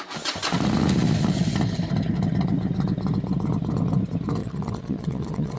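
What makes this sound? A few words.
motorcycle engine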